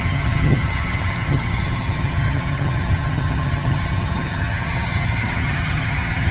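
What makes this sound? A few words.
engine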